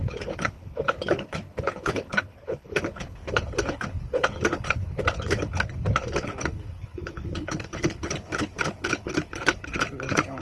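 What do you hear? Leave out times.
Small diesel water-pump engine being turned over with its hand crank.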